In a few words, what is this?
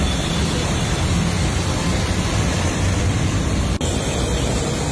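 background noise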